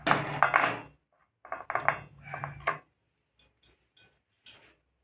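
Aluminium cake tin scraping and clinking against the metal kadhai as it is settled into the hot water, in two bursts about a second long each, then a few light ticks near the end.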